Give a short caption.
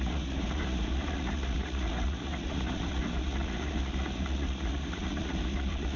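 Wind buffeting the microphone.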